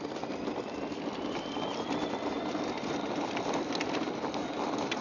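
24-volt electric Mario Kart ride-on driving: its electric motors give a thin whine that rises in pitch as the kart gathers speed and then holds steady, over the loud steady rumble of its wheels rolling on rough asphalt.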